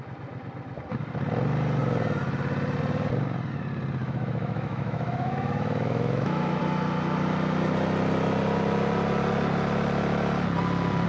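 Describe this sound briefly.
Triumph Bonneville T120's 1200 cc parallel-twin engine under the rider.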